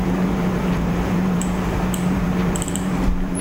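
Steady low electrical hum and hiss, with a few light clicks in the middle: keys being typed on a computer keyboard.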